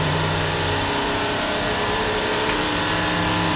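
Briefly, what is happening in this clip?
Flashforge Adventurer 5M Pro 3D printer running.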